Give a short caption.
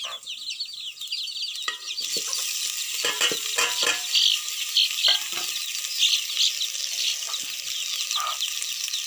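Dried fish and onions sizzling in hot oil in an aluminium pot over a wood fire, with a spoon stirring and scraping against the pot in bursts.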